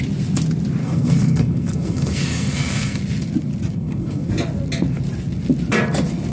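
A steady low machine hum, with rustling and scattered knocks from equipment being handled in a cramped space; a short hiss comes about two seconds in, and a cluster of knocks near the end.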